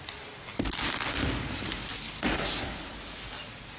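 Knocks and thumps of a guitarist handling his guitar and stage gear as he settles in to play: a cluster of clicks and dull thuds about a second in, then one louder knock about two and a half seconds in.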